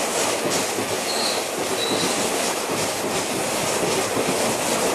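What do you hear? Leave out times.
Taiwan Railway train running past on the rails: a steady rumble of wheels with faint, irregular clicks, under a constant very high-pitched whine.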